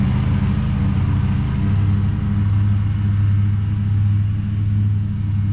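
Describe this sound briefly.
Scag Tiger Cat zero-turn mower running steadily at mowing speed with its blades cutting grass.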